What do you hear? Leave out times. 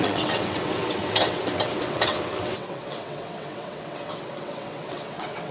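Fried rice sizzling in a wok over a gas burner, with a metal ladle clanking and scraping against the wok many times.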